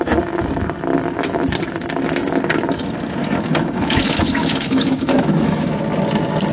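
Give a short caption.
Engine coolant pouring in a steady stream from an opened radiator drain petcock into a plastic drain pan, with scattered small clicks.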